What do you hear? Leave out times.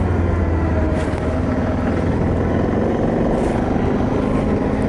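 BMW G 650 GS Sertao motorcycle's single-cylinder engine running steadily while riding, with road noise.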